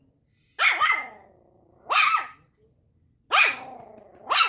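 Puppy barking: four high-pitched barks about a second apart, each dropping in pitch.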